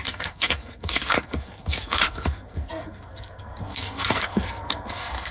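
Handling of small cosmetic sample packaging: irregular crinkling, rustling and sharp little clicks.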